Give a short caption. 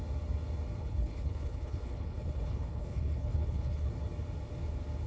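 Steady low rumble with a faint even hum from a superyacht's onboard machinery while she lies nearly alongside, her main engines already stopped.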